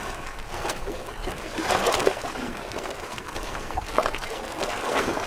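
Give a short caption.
Shallow seawater lapping and sloshing over rocks in irregular surges.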